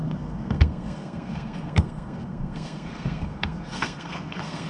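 A few light clicks and taps of metal motorbike brake pads and anti-squeal shims being handled and fitted together by hand, the sharpest about two seconds in, over a faint steady low hum.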